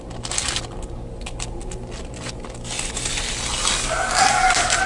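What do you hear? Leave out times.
Plastic courier pouch crinkling as it is handled and cut open with scissors.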